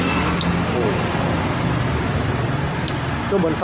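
Road traffic noise: a motor vehicle's engine running steadily nearby, a low hum under an even haze of road noise.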